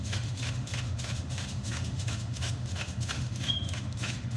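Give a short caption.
Spice shaker shaken rapidly over a pan of ground meat.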